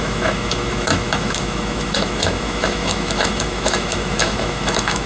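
Small precision screwdriver turning tiny screws into a Seagate hard drive's casing: irregular light metal clicks and ticks, a few sharper ones about a second and two seconds in.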